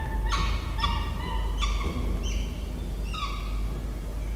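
Peregrine falcon chick begging at the nest: a faint run of short, thin, repeated calls, about two a second, as a parent feeds it.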